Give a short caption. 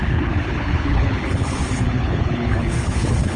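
Sydney Trains Oscar (H set) double-deck electric train running past at close range: a loud rumble of wheels on the track with a whine from its motors.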